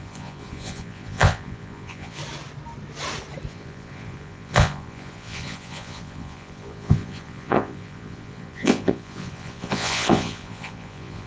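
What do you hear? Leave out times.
Sharp snaps of a foldable rigid cardboard box's panels and magnetic closure clicking into place as the box is set up and its lid shut: about eight separate clicks.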